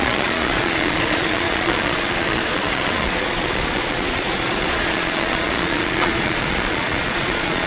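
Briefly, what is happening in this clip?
Several robot vacuum cleaners running at once, giving a steady whir of suction motors and brushes with a faint hum.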